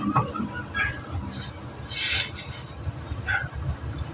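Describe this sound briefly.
A wooden spoon stirring boiling noodle soup in a stainless steel pot.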